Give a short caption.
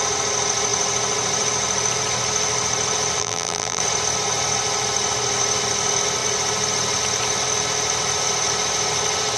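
Metal lathe taking a facing cut across a small brake drum with a carbide-insert tool: a steady machining noise with a high whine over the running lathe.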